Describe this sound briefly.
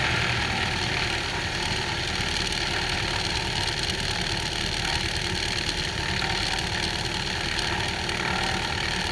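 Cessna 182H's six-cylinder Continental O-470 engine and propeller running steadily.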